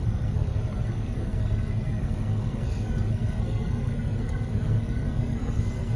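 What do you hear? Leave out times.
Steady low rumble of an idling car engine, heard from inside the car's cabin.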